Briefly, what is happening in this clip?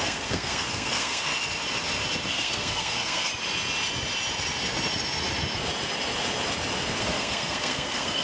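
Jet aircraft engines running steadily, a dense rushing noise with several high turbine whines that slowly rise and fall in pitch.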